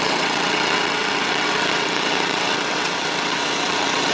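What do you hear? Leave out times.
Small petrol engine of a firefighters' hydraulic rescue-tool power unit running steadily while a spreader/cutter works on a car door.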